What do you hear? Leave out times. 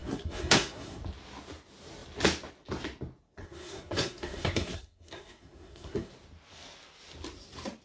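Scissors slicing through packing tape along the seam of a cardboard box: irregular scraping snips.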